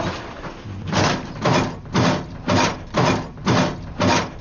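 A man's short strained vocal cry, then a run of eight even, breathy whooshes at about two a second.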